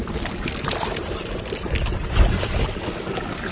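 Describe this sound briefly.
Water splashing and trickling aboard a fishing boat.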